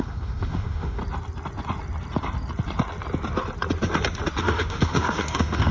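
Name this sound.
horse hooves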